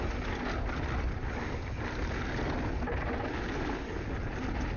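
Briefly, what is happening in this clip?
Mountain bike descending a dry dirt singletrack at speed: wind buffeting the camera microphone, mixed with tyres rolling and skittering over dirt and loose stones. It is a steady, dense rush throughout.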